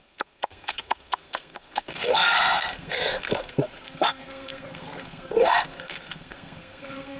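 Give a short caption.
Stone pestle pounding red chilies and salt in a stone mortar.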